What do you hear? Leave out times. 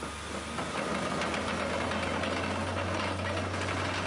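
A Caterpillar D11T bulldozer's diesel engine runs hard as its steel crawler tracks clank and grind over a car, with many sharp cracks and crunches of metal giving way. The deep engine drone swells and drops several times, and a high whine comes and goes with it.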